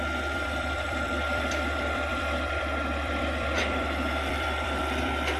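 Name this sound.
bulldozer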